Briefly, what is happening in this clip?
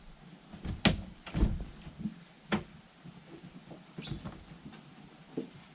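Scattered knocks and thuds from an aluminium dinghy being handled and its canvas boat cover pulled over and fitted.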